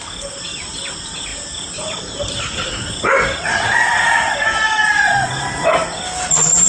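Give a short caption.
Dogs barking on and off.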